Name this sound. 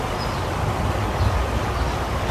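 stream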